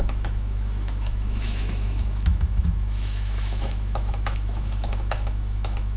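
Stylus tapping and scratching on a drawing tablet as handwriting is drawn, in short irregular clicks over a steady low hum.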